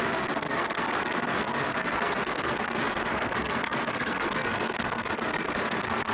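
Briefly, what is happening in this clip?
Slurry tower mixer running and agitating a slurry store: a loud, steady mechanical drone with a constant hum, mixed with the churn of the liquid.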